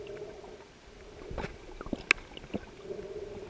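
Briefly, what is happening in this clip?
Muffled underwater sound of water moving around a submerged camera.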